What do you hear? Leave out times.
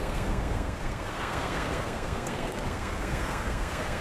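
Small waves splashing and washing against granite jetty boulders.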